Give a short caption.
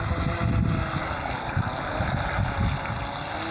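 Electric motor of a FeiLun FT009 RC racing boat whining as it speeds across the water, the whine rising and falling in pitch with the throttle. Gusts of wind rumble on the microphone.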